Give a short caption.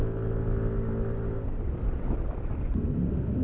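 Yamaha NMAX 155 scooter's engine running under way.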